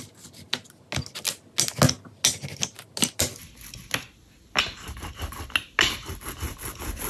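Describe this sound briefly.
Paper and craft materials handled in journaling work: rustling and crinkling with many sharp clicks and taps.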